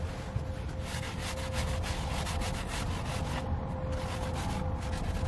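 A cleaning wipe rubbed briskly back and forth over the back of a leather car seat, in rapid scrubbing strokes that come in runs.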